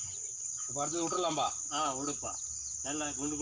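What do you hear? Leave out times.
Steady high-pitched chorus of insects, heard throughout, under a few short snatches of men's voices talking.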